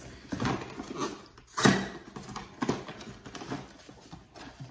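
Cardboard camera box and packaging being handled and opened on a table: rustling with irregular knocks, the loudest a sharp knock about two seconds in.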